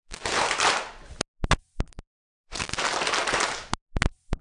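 Hand clapping in call and response: a few sharp single claps in a short rhythm, answered by a roomful of children clapping the same rhythm back as a dense patter of many hands. The exchange goes back and forth twice.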